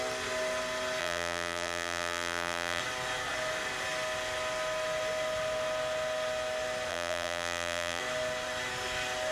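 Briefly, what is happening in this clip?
Small hobby-built hovercraft's electric fan motors running with a steady whir.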